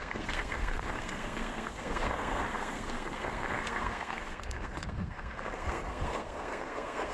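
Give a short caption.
Mountain bike rolling over a rocky dirt trail: tyres crunching on gravel and the bike rattling, with occasional sharp clicks, under steady wind noise on the camera microphone.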